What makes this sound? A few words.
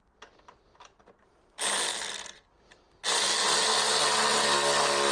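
power drill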